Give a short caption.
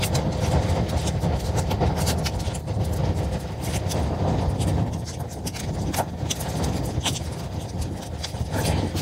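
Sharp alarm clock burning in open flames: a steady low rush of fire with scattered sharp crackles and pops.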